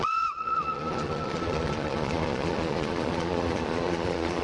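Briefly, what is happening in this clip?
CFR class 60 (060-DA) diesel-electric locomotive running light, its Sulzer twelve-cylinder engine growing louder as it draws close.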